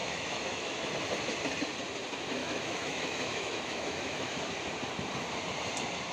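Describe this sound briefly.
Indian Railways express passenger train's coaches passing close by at speed through a station without stopping: a steady noise of wheels running on the rails.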